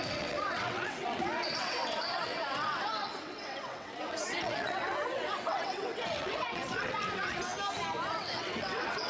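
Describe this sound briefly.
A basketball being dribbled on a hardwood gym floor, with repeated bounces, under steady chatter and shouts from players and spectators in a large, echoing gym.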